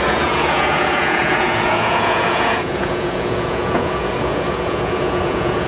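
Handheld gas torch on a yellow fuel cylinder hissing steadily as its flame browns the tops of oysters on the half shell. The flame is shut off about two and a half seconds in, leaving a lower steady hum and a light click.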